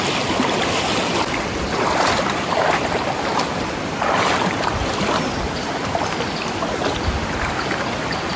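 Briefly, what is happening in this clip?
River water rushing steadily over rocks.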